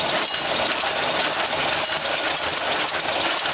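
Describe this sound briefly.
Automatic incense-stick making machine running steadily: a fast, continuous mechanical clatter that does not change throughout.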